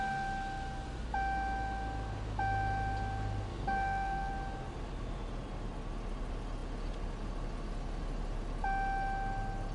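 A Dodge car's dashboard warning chime sounding as the ignition is switched on: one long steady tone four times about every second and a quarter, then once more near the end, over the low steady hum of the car running.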